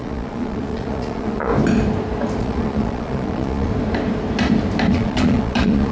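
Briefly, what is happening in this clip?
Spoons and chopsticks clinking and scraping against china bowls and plates as people eat, in scattered clicks.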